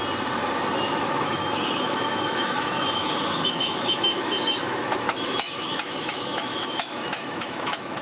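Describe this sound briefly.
Metal spatula and ladle clattering and scraping against a large flat metal griddle as the rice is chopped and tossed.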